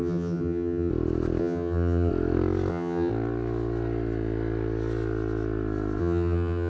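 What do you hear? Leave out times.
2021 Honda CRF110F's small single-cylinder four-stroke, fitted with an aftermarket exhaust, running under throttle on a trail ride.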